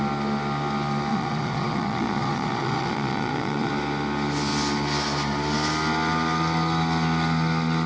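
Outboard motor of a small inflatable PVC boat running steadily under way, a steady drone whose pitch sags briefly a little past halfway and then recovers. It grows slightly louder near the end as the boat comes nearer.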